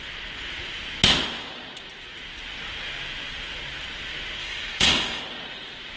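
Two shots from a Ruger Mark III .22 LR semi-automatic pistol, nearly four seconds apart, each a sharp crack followed by a short echo off the indoor range.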